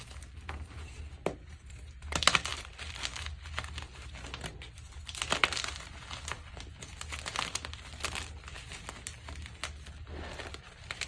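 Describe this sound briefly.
Pink-dyed gym chalk being crushed: a run of irregular crunches and crackles with a few sharper snaps, over a steady low hum.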